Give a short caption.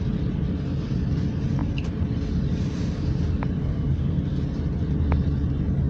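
Steady low rumble of a passenger train running, heard from inside the carriage, with a couple of faint clicks.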